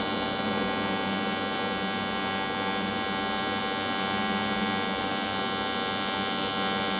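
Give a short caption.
AC TIG welding arc on an aluminium casting, from an R-Tech TIG 261 AC/DC inverter welder: a loud, steady electric buzz.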